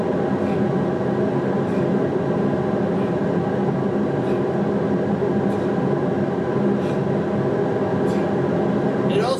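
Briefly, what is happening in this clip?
A recording of two industrial fans played back as white noise: a loud, steady drone with a layered hum. Faint ticks come now and then.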